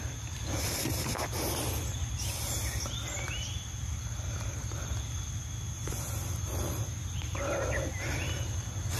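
Rural outdoor ambience with insects droning steadily at a high pitch, a few short animal calls, and a couple of knocks a little over half a second in.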